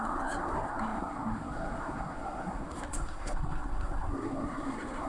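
Stylus rubbing across a drawing tablet's surface in repeated painting strokes, the scratching swelling and fading with each stroke and loudest for about a second past the middle, with a couple of light clicks just before it.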